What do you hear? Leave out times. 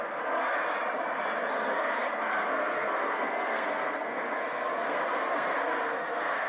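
A Boeing 767-200 airliner's twin jet engines during the landing rollout just after touchdown.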